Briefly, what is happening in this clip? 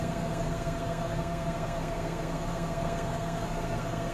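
Tractor engine running steadily under load, powering a grain bag extractor as it winds in a grain bag while the tractor sits in neutral.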